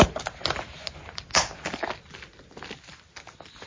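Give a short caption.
Small leather purses being handled.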